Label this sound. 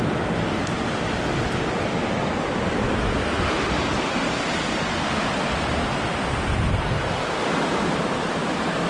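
ocean waves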